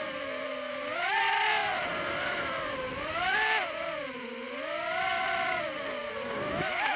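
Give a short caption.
Small FPV racing quadcopter's motors and propellers, heard through its onboard camera: a steady buzzing whine that repeatedly rises and falls in pitch as the throttle is punched and eased.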